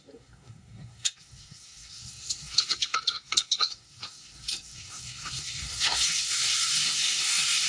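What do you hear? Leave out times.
Sliced onions frying in a metal pot on a wood fire, stirred with a metal spoon. Spoon clinks and knocks on the pot come first.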